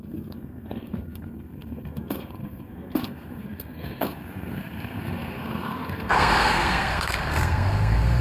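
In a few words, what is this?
bicycle pedal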